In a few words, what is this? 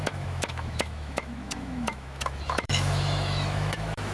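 knocking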